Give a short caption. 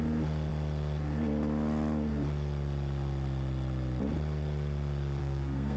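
BMW R1250GS's 1254 cc boxer-twin engine under way.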